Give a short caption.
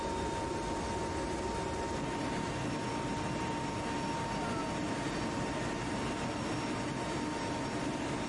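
Cargo hold of a C-130 Hercules in flight with the rear ramp open: a steady rush of wind and four-turboprop engine noise.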